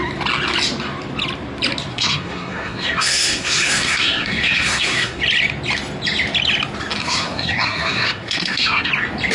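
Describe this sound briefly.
A group of caged budgerigars chattering, with dense, overlapping short chirps and squawks that keep on without a break.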